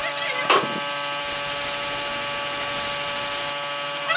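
A single sharp click, then a steady hum of several level tones held for about three and a half seconds, the sound of a small electric motor running.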